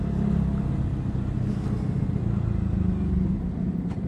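Yamaha R15 V3's 155 cc single-cylinder engine running steadily as the motorcycle rides slowly, heard from on the bike.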